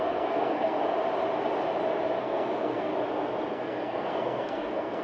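Shenzhen Metro Line 11 train running at speed, heard from inside the passenger coach: a steady rumble of wheels and running gear with a mid-pitched hum, slowly getting quieter.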